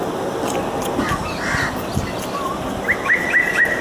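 Birds calling over a steady background hiss; about three seconds in, one bird gives a quick run of about five short high notes, roughly four a second.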